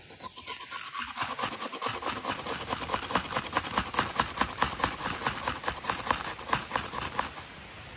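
Rapid, even scraping strokes, about five or six a second, growing louder and then stopping abruptly about seven and a half seconds in.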